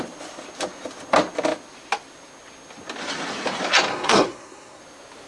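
A plastic ice-roll freezing plate set down in a freezer drawer's plastic bin with a few light knocks, then the freezer drawer slid shut, its slide ending in two knocks, the second the loudest, as it closes.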